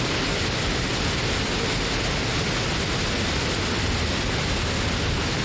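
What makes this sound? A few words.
wind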